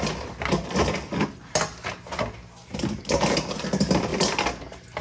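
Mussel shells dropped by hand into a stainless steel stockpot, clacking against the shells already inside and the pot's sides with irregular hard knocks, several a second at times.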